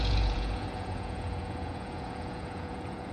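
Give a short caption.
Arcade & Attica Railroad diesel locomotive running, heard from a distance as a steady low engine rumble. Several brief louder surges with hiss come over it.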